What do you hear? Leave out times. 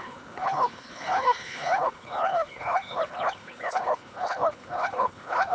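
Yellow-headed blackbirds calling.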